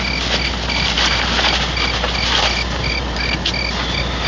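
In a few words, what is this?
cricket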